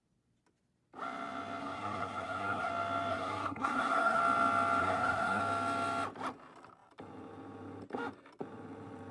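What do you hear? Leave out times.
Cricut Maker cutting machine's motors moving the mat and carriage: a few clicks, a long steady whirring run.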